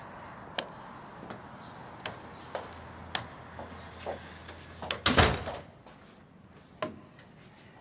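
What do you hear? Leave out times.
Scattered light knocks and clicks of people moving about indoors.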